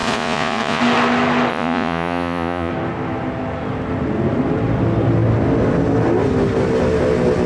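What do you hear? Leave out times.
Drag-race cars running at the starting line with short throttle blips.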